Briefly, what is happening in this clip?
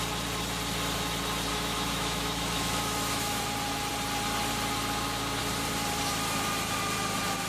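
Wheat thresher running steadily as sheaves are fed into it, driven through its drive shaft by a FIAT 640 diesel tractor: an even drone with a steady high whine over it.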